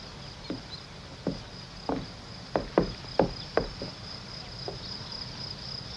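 Footsteps on a wooden floor, about nine steps, the firmest ones around the middle, over a steady high chirring of night insects.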